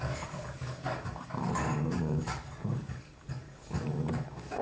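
A dog growling in several short, low rumbles while guarding a Dentastix chew from a playful hand, with a few sharp clicks, the loudest near the end.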